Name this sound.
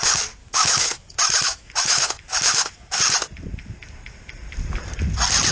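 airsoft gun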